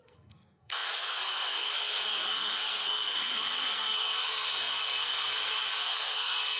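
Electric drill running at speed, spinning a pencil inside a pencil sharpener: a steady high whine over a loud grinding hiss. It starts abruptly about half a second in and eases slightly near the end.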